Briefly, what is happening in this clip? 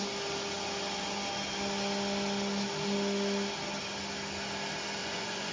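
CNC router spindle running as its bit mills grooves into a board.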